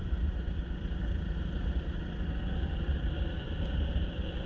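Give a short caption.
Go-kart engine running steadily at speed, heard from on board the kart, with a heavy low rumble underneath.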